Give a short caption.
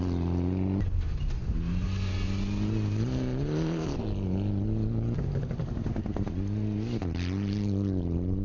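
Rally car engines revving hard, their pitch repeatedly climbing and dropping as the cars slide on loose dirt, with a hiss of spraying gravel and dust. The sound changes abruptly several times from one car or pass to the next.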